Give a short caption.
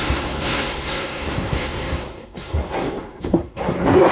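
Latex balloons rubbing and bumping against each other as a balloon cluster is handled and fitted into a balloon garland, in irregular rustling bursts with short pauses.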